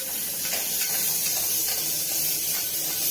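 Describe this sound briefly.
Chopped onions sizzling in hot oil with cumin and mustard seeds in an aluminium pressure cooker, stirred with a steel spoon that scrapes and clicks against the pot.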